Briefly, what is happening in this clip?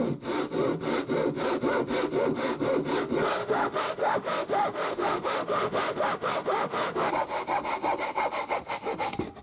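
Hand saw cutting wood with rapid, even strokes, in three stretches broken by two short pauses.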